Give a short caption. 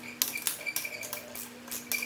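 Ratchet of a torque wrench clicking in quick irregular runs of sharp metallic clicks as the camshaft bearing cap bolts are tightened down, over a faint steady hum.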